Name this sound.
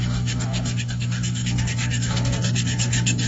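marker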